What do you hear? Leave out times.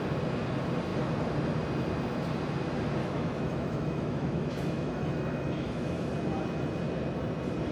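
Desktop YAG laser welding machine running at idle, its water-cooling system giving a steady, even whir with a faint high whine over it.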